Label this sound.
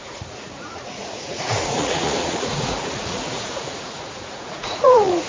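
waves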